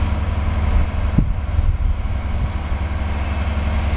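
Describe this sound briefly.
Mobile crane's diesel engine running steadily with a low, even hum.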